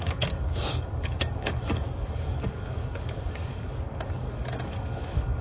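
Scattered light metal clicks and clinks of a torque multiplier and its socket on a wheel's lug nut as the tool is seated and its handle cranked, over a steady low rumble.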